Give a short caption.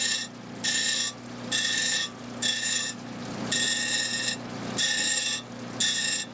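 CabKing 6-inch cabochon machine running, with a dopped stone pressed against its wet diamond wheel.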